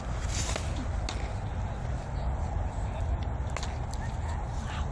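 A softball smacking into leather gloves: three sharp pops, two close together about a second in and a third near four seconds in, over a steady low rumble.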